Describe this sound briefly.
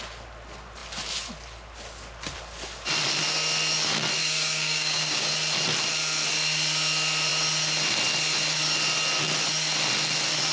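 A rake dragging and spreading wood-chip mulch in short, irregular scraping strokes.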